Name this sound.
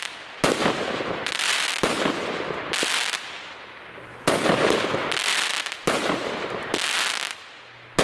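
fireworks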